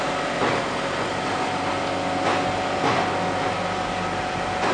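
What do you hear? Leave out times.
Hydraulic block-making machinery running.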